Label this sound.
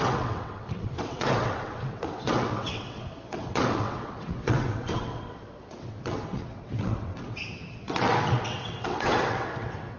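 squash ball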